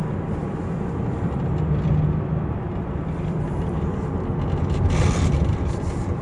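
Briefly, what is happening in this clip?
A Kia's engine and road noise heard from inside the cabin: a steady low drone that grows fainter as the car loses speed.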